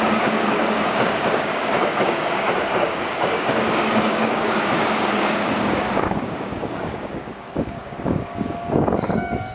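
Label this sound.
train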